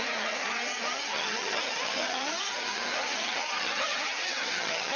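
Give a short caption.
Several 1:8-scale nitro RC buggy engines running at once, a high-pitched whine whose pitch keeps rising and falling as the cars speed up and slow down around the track.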